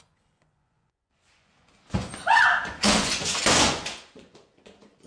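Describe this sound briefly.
A door being opened.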